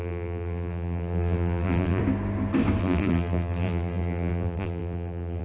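Steady low electrical hum from aquarium equipment, with two light knocks about two and a half seconds in.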